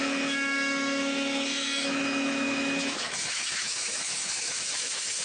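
Router in a router table running with a steady hum while rounding over the edge of a small wooden panel. About three seconds in, the hum gives way to the hiss of a random orbit sander sanding wood.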